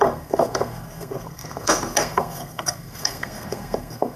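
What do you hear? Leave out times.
Light plastic clicks and knocks, scattered and irregular, as the black plastic door panel of a DeLonghi ECAM22.110 coffee machine is handled and worked into its slots on the machine body.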